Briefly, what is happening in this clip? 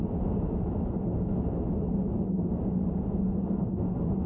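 Running sound inside a Keihan 13000-series electric train with Toyo IGBT-VVVF traction: a steady, loud rumble of wheels on rail and running gear.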